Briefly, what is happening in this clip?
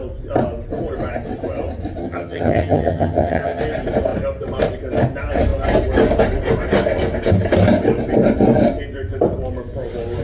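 A hand tool rubbing over a painted wooden board in repeated strokes, with a man talking over it.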